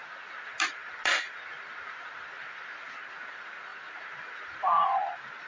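A kitchen knife cutting through a papaya: two sharp cracks about half a second apart near the start. A short hum-like sound follows near the end.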